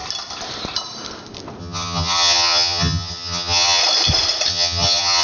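Hand chain of a chain hoist rattling and clinking as it is pulled hand over hand to lift the planer table off the base. The rattle eases off for about a second around the middle, then picks up again, with a couple of dull low thumps.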